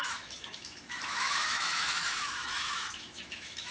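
Small DC gear motors of an Arduino robot car whirring as it drives, a steady whir starting about a second in and stopping about three seconds in.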